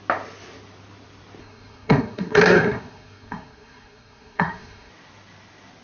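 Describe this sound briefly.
Kitchen utensil knocks: a wooden spoon and a plastic mixing bowl tapping against a glass baking dish and a stone counter as thick cake batter is scraped out and spread. A handful of separate knocks.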